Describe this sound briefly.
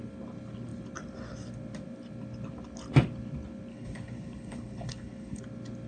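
A person chewing a mouthful of dumpling in soup, with soft wet mouth sounds and a few sharp clicks spread through.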